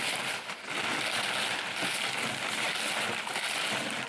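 Crumpled packing paper crinkling and rustling as it is pulled by hand out of a wooden crate.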